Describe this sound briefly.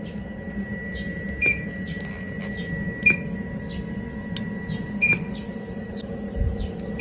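Handheld IPL hair-removal device firing flash after flash.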